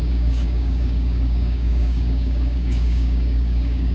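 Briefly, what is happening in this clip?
Steady low mechanical hum of the salmon tank's running equipment, unchanging throughout.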